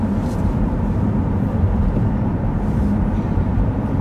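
Steady low road and engine drone inside a moving car's cabin.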